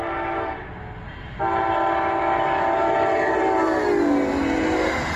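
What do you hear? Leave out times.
Amtrak passenger train led by a Siemens SC-44 Charger locomotive sounding its horn at speed.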